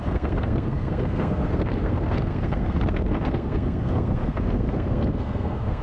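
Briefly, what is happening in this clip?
Steady wind noise buffeting the microphone from riding a road bike at speed.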